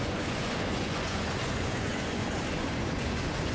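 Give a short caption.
Double-stack intermodal freight train rolling past, its well cars' wheels on the rails making a steady, loud running noise with clickety-clack.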